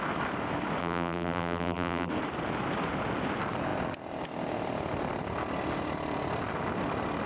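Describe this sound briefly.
X18 super pocket bike's small engine running steadily while under way, largely buried under heavy wind noise on the helmet-mounted microphone.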